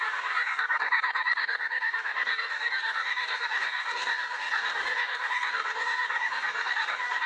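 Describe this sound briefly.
HO-scale model freight train running steadily on its track, with wheels rolling and the locomotive motor running, giving an even, unbroken noise.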